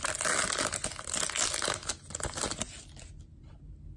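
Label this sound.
foil wrapper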